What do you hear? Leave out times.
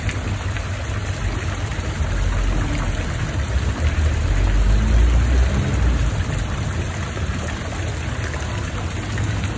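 Steady rushing and splashing of pond water over a low, uneven rumble.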